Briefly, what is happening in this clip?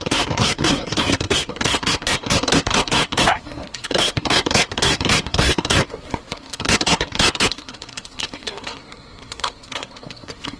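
Rapid clattering clicks from a tool backing out the 10 mm bolts on a battery pack cover.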